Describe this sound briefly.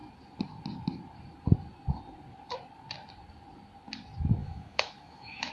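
Irregular light taps and clicks of a fingertip on an iPad's glass touchscreen while scrolling, with some duller knocks among them, over a faint steady hum.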